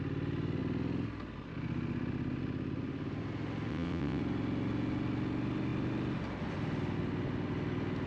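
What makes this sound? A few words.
motorcycle engine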